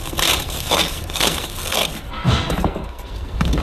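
Handling noises as a woven sack is cut open and fuel is laid on the oven's metal grate: a series of short knocks and rustles about every half second over a steady low rumble.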